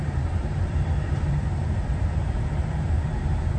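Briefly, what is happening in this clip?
Dubai Metro train running steadily between stations: a continuous low rumble heard from inside the carriage.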